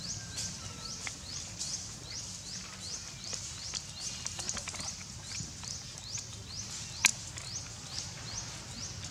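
A steady run of short, high, rising chirps from a calling animal, a little over two a second, over a low steady rumble. One sharp click about seven seconds in.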